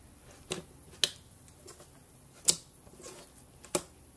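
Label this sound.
slime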